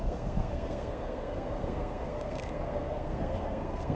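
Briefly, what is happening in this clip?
A steady low outdoor rumble picked up by a moving camera's microphone, with a few faint knocks.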